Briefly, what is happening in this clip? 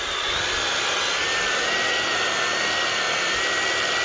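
EGO POWER+ cordless power head's electric motor spinning the bristle brush attachment, a steady high whine with the rush of the bristles sweeping sand and grit off the pavement.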